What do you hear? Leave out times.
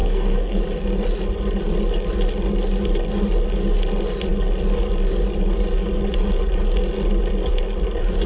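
Steady rumbling ride noise picked up by a camera on a bicycle climbing a hill, with scattered faint ticks throughout.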